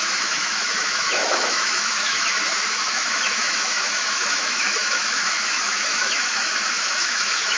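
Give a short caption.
Steady outdoor background hiss, with a few faint brief sounds scattered through it.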